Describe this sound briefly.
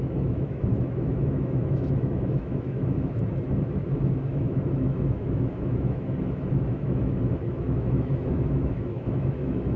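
Engine and road noise heard from inside a moving vehicle at a steady cruising speed.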